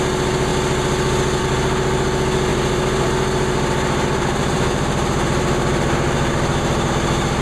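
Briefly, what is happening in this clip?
1930 Atlas Diesel type C2DKV monoblock air compressor running steadily, its diesel engine firing in an even rhythm.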